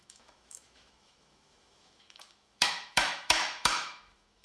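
A wood chisel driven with a hammer into poplar, cleaning up a scribe cut. Four sharp blows about a third of a second apart come near the end, after a stretch of faint taps.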